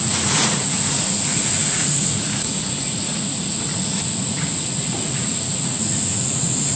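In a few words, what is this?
cicada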